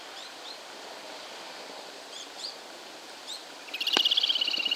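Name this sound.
grebe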